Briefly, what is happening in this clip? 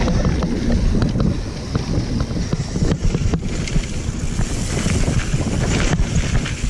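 Mountain bike descending a rough gravel and dirt trail at speed: tyres crunching over loose stones and the bike rattling and knocking over bumps, with wind rushing over the camera's microphone.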